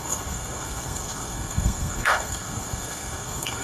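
A grilled crab-leg shell snapped by hand: one sharp crack a little after two seconds in and a fainter click near the end. Crickets trill steadily throughout.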